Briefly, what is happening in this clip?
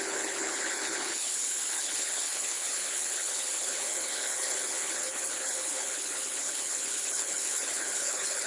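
Sawmill saw driven by a Mitsubishi Fuso truck diesel engine, running steadily while it cuts teak wood. The noise shifts abruptly several times.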